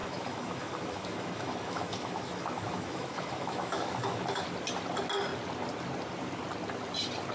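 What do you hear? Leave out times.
Thick curry with chana dal dumplings simmering in a steel pot.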